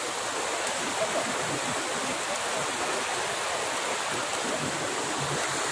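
Steady rushing of a flowing stream, an even hiss of running water.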